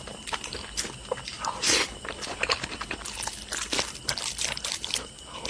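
Close-miked mukbang eating sounds: a man chewing and smacking on a big mouthful of cheesy cream pasta and Spam, heard as a run of many short, wet clicks.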